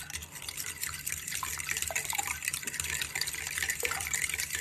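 Fork whisking a thin, milky marinade with egg and spices in a glass bowl: steady sloshing and splashing of the liquid, with light ticks of the fork against the glass.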